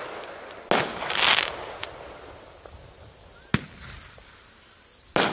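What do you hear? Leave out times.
Black Cat 'Hawk Attack' consumer firework going off.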